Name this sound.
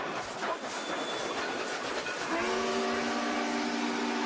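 steam locomotive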